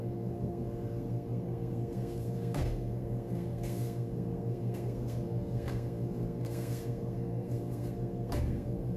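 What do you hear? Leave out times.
Steady room hum with several steady tones, with a few sharp thumps from a barefoot martial artist moving through a form on a mat.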